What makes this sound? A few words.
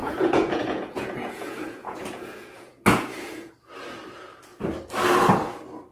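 breathing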